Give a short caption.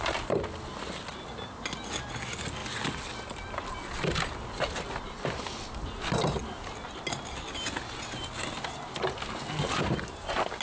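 Hammer and cold chisel knocking out old bricks and lime mortar from a brick wall.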